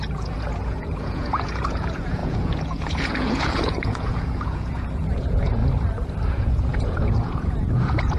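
Shallow lake water sloshing and splashing as a striped bass is released by hand, with several short splashes over a steady low hum.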